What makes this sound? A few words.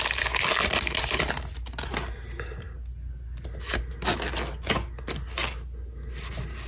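card pack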